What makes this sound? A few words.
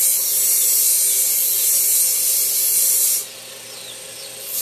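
grinder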